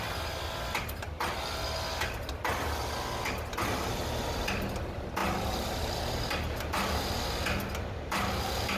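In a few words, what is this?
air conditioner condenser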